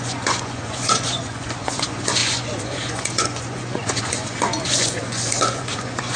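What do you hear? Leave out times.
Pickleball paddles striking a hard plastic ball in a rally at the net.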